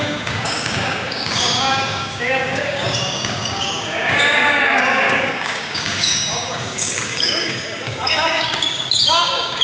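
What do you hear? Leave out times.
Pickup-style basketball game in a gym: a ball being dribbled on a hardwood floor, with players shouting and calling to one another in the echoing hall.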